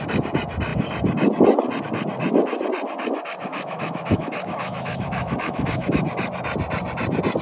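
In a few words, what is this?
dog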